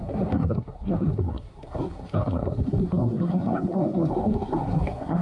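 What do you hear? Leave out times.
Muffled sloshing and splashing of water heard through a GoPro's waterproof housing held underwater, with many irregular thuds and surges as the camera is moved about.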